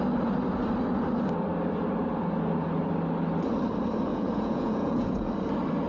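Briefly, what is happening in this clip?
Steady road and engine noise of a car driving at highway speed, heard from inside the cabin.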